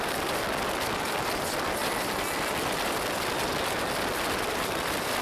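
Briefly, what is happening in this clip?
Motorboat under way: a steady, loud rush of wind buffeting the microphone mixed with engine and water noise.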